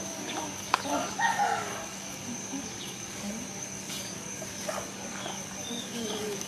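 A dog's short falling whine at the start, then chickens clucking now and then, with a brief rising call near the end.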